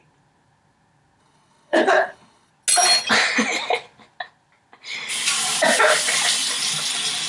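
A person coughing and choking on a spoonful of dry ground cinnamon: a cough about one and a half seconds in, a cluster of coughs a second later, then a kitchen tap starts running about four and a half seconds in with another cough over it.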